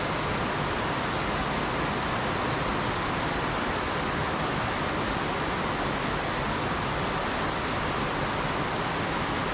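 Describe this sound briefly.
Heavy rain falling in a steady, even downpour, with no thunderclap.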